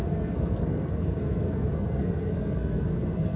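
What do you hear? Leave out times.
Steady cabin roar of an Embraer 175 in its climb after takeoff: the General Electric CF34-8E turbofan engines and rushing airflow, heard from inside the cabin.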